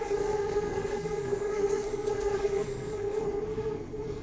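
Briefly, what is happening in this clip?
Bangkok BTS Skytrain car running along the elevated line, heard from inside the car: a steady electric hum over the rumble of wheels on track.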